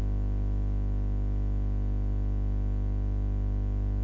Guitar Jack Noises RAW
Sound of a guitar cable patched into my soundcard and then touched with my hands creating a ground loop sound.
This was recorded during the first quarantine period in Italy when stuck at home with a SM57 and a Focusrite Scarlett 2i2.
AC, buzz, current, electricity, ground, noise